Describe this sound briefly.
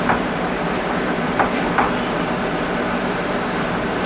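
Hands pressing and handling a sheet of pastry dough in a ceramic baking dish, with scattered light knocks of fingers against the dish, over a steady low background hum.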